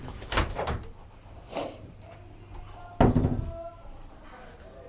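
A door being opened and shut: a few light clicks and knocks, then a heavy thump as it closes about three seconds in.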